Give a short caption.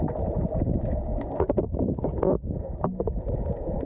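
Muffled underwater sound picked up by a camera in a waterproof housing: low rumbling water noise with many small clicks and knocks.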